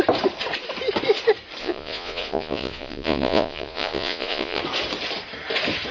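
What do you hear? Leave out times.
Dog whimpering in short, squeaky cries over many quick taps.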